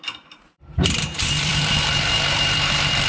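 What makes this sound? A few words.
impact wrench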